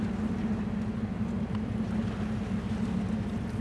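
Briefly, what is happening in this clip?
Steady low hum of a cruise ship's machinery, with a few faint clicks.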